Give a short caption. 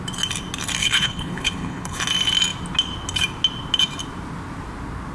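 Metal spoon scraping chilli sambal out of a mortar into a ceramic ramekin: a run of scrapes and light clinks, some ringing with a high note.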